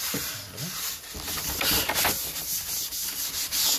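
Gloved hand rubbing over a sanded wooden panel, a dry scraping and wiping sound, with two sharp knocks about half a second apart roughly two seconds in.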